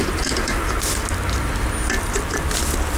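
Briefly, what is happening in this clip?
Scattered light clicks and knocks of hand tools and metal parts being handled while a car alternator is taken apart on a bench.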